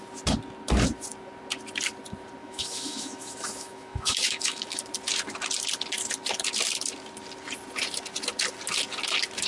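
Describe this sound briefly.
Clear plastic bag crinkling and rustling in bouts as a jersey inside it is handled.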